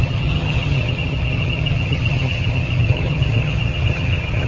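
Diesel truck engine idling, a steady low rumble, with a thin high-pitched tone pulsing rapidly over it.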